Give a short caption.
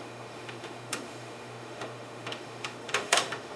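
Flat-blade screwdriver and slotted screw clicking and scraping against the steel computer case and card bracket while the screw misses its hole: scattered light clicks.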